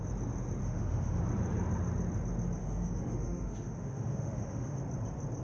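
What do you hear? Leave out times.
Crickets trilling without a break, one steady high-pitched trill, over a low background rumble.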